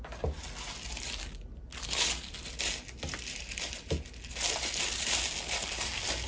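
Crinkly plastic packaging rustling and crackling as it is handled and opened, in two stretches with a short break about one and a half seconds in, plus a few soft knocks.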